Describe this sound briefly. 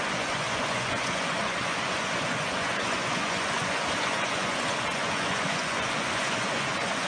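Shallow mountain creek running steadily over rocks and stones, an even hiss of water.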